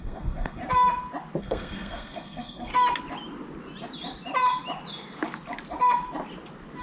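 A bird's short calls, repeated every second or two, over a faint steady high hiss.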